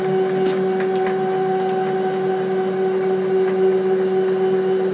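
CNC router spindle running at a steady speed with a steady whine while its engraving bit drills holes in scrap wood, with a few faint clicks about a second in.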